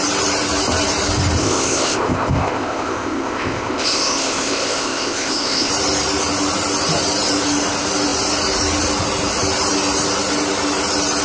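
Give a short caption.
Spray adhesive hissing as it is sprayed on.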